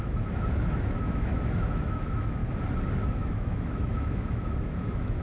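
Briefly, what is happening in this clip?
Truck cab interior noise while driving: a steady low rumble of engine and road, with a faint steady high whine over it.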